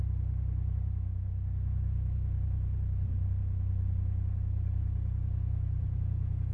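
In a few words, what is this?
boat engine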